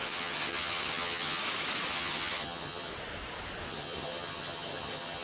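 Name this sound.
waterfall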